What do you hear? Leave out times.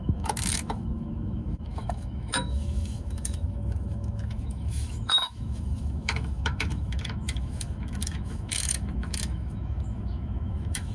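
Metal clicks and clinks of a socket ratchet and a cartridge oil-filter wrench working the oil filter housing under the truck, with a quick run of ratchet ticks early and scattered sharper clinks later.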